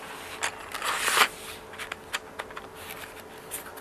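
A bundle of wooden drawing pencils handled and slid into their cardboard box: a short scraping rustle about a second in, with a few light clicks of pencils knocking together.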